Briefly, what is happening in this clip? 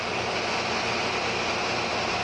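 A motor boat's engine running steadily while under way: a low, even hum beneath a loud, constant rushing noise.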